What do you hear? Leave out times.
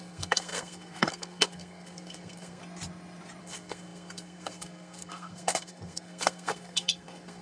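Toilet seat being fitted to a ceramic toilet bowl by hand: scattered clicks and knocks of the plastic seat and hinge parts against the porcelain, with one sharper knock late on. A steady low hum runs underneath.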